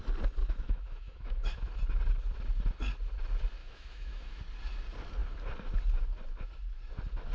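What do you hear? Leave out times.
Wind buffeting the microphone of a board-mounted action camera, with water splashing and lapping against the nose of a stand-up paddleboard moving through choppy sea.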